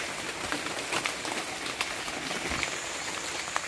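Light rain pattering on leaves and leaf litter: a steady fine hiss scattered with faint small ticks.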